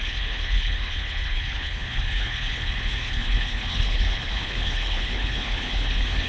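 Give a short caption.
Riding noise on a moving motorcycle: wind rushing over the camera microphone with a steady low rumble, and the engine's hum faintly under it at times.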